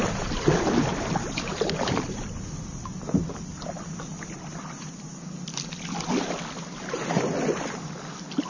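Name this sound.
kayak paddling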